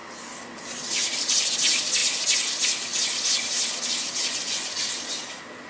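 Hands rolling a piece of soft yeast donut dough into a smooth ball: a run of quick, even rubbing strokes starting about half a second in and stopping shortly before the end.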